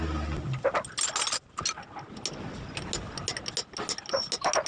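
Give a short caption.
A metal hand tool clicking and tapping sharply and irregularly against parts on a motorcycle engine crankcase, with a light metallic ring.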